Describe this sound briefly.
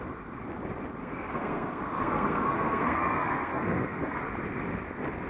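Wind rushing over a moving Contour Roam action camera's microphone, mixed with road noise.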